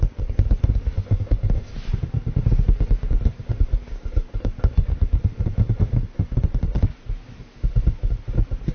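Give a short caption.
Fingertips and nails tapping and rubbing quickly on an inflated rubber play ball held close to the microphone, a dense run of hollow thumps and taps with a few short pauses.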